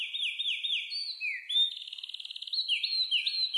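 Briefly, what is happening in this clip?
A songbird singing.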